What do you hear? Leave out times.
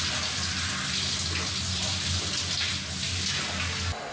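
Handheld shower spraying water, splashing steadily onto hair and body as hair is rinsed.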